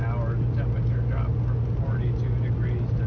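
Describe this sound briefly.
Semi-truck's diesel engine droning steadily in the cab at highway cruising speed, a loud unbroken low hum, with faint indistinct voices over it.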